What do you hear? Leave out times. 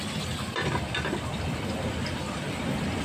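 Food frying in a wok, with a steady sizzle.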